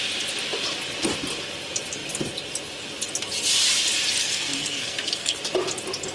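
Sala bulek balls of turmeric rice-flour dough sizzling as they are tipped into very hot oil in a wide aluminium wok, with scattered small crackles. The hiss eases, then surges loud again a little under four seconds in as a second bowlful goes into the oil.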